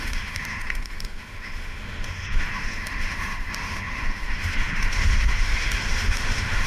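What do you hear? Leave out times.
Skis sliding and carving on fresh snow, a hissing scrape that swells and fades with the turns, over wind buffeting the microphone.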